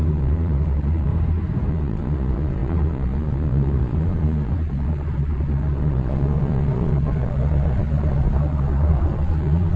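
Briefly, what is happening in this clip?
Steady low drone of road and engine noise inside a 2014 Ford Mustang V6 cruising on the highway, heard from inside the cabin.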